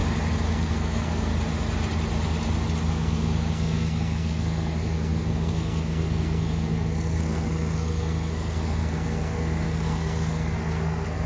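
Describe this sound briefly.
New Holland combine harvester's diesel engine running steadily under load while it harvests wheat, with a low even hum.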